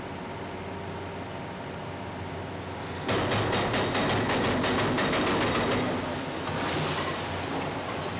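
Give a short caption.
Hitachi Zaxis 490 excavator's hydraulic breaker hammering concrete, over the steady run of the machine's diesel engine.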